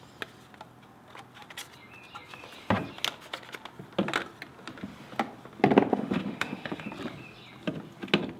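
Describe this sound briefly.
Plastic drain pipe pieces and fittings being handled, knocked together and set down on a plywood subfloor: scattered knocks and clicks.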